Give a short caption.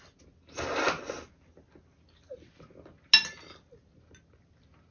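Chopsticks and tableware clicking and clinking against bowls and plates while eating: scattered light taps.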